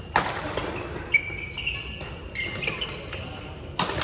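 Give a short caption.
Badminton rally: several sharp racket-on-shuttlecock hits.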